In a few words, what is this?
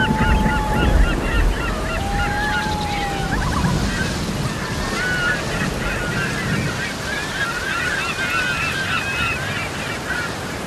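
birds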